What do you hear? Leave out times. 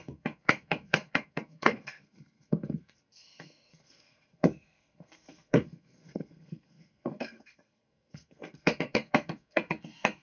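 Roti dough being patted and slapped out by hand on a wooden board, with knocks on the wood.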